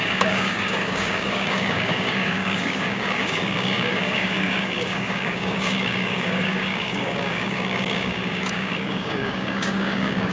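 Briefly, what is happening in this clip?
An engine running steadily with a constant hum.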